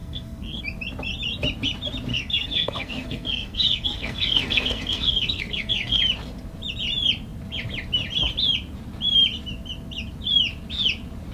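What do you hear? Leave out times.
A brooder of young chicks peeping and chirping in quick strings of short, high calls. The calling comes in two spells with a quieter stretch between them, and a few sharp knocks stand out.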